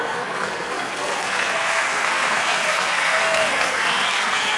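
Studio audience applauding, a steady dense clapping of many hands.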